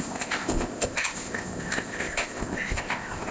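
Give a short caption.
Scattered knocks and rubbing of a handheld camera bumping against padded play-structure walls as a child crawls through a tight tunnel, over the steady background din of an indoor play area.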